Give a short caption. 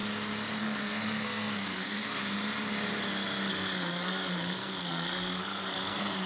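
International Harvester pulling tractor's turbocharged diesel engine running flat out under load as it drags a weight-transfer sled. The engine note holds nearly steady with a few brief dips.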